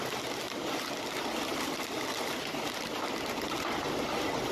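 Heavy wind-driven rain pouring down in a steady rush, with scattered sharp taps and one louder knock about three and a half seconds in.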